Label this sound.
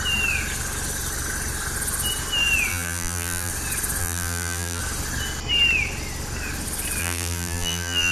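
bird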